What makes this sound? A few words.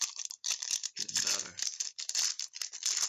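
card pack wrapper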